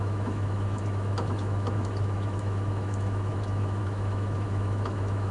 Tehran Province, Tehran, District, No. 1، W Zartosht St, Iran - An air cooler on the rooftop